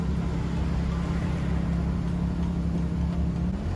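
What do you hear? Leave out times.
A 2002 Lexus RX300's 3.0-litre V6 idling steadily with a new PCV valve fitted.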